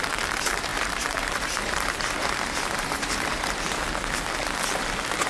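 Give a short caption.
Steady rain, a dense even patter of many small drops.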